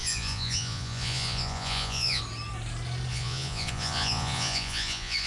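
Swallows twittering: a busy run of quick, high chirps and short downward-sliding squeaks, over a low steady hum.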